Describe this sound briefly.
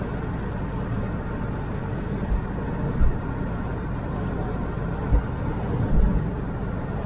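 Car driving at expressway speed, heard from inside the cabin: steady tyre and road noise with a dozen or so short, irregular low thumps.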